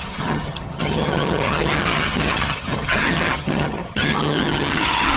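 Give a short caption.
Arrma Outcast 8S RC stunt truck driven in several bursts of throttle across grass and dirt, its electric brushless motor whining up and down in pitch as the tyres dig into the ground.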